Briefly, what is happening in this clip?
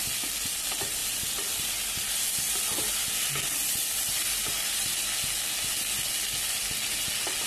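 Pointed gourd (potol) pieces shallow-frying in oil in a nonstick kadai with a steady sizzle, with occasional light scrapes of a spatula stirring them.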